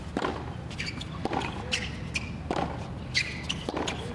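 Tennis rally on a hard court: the ball struck by racket strings about every second and a quarter, with ball bounces and short shoe squeaks between the strikes.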